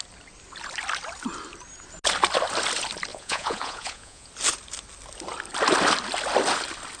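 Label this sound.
water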